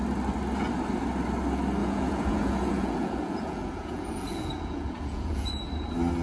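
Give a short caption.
Autocar ACX Heil front-loader garbage truck's engine running, a few knocks early on.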